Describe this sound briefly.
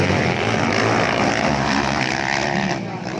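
Several motocross bikes racing together, their engines revving hard with overlapping notes that rise and fall as the riders accelerate up a dirt hill.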